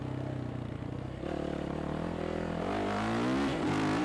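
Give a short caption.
Motocross bike engine heard close up from the rider's onboard camera, loud throughout, its pitch repeatedly climbing as it accelerates through the gears and dropping as the throttle is shut off for the turns.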